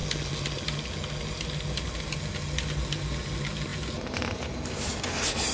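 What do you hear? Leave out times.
HO-scale brass PFM three-truck Climax model locomotive running along the track: its motor and gearing hum steadily, with light wheel clicking over the rails.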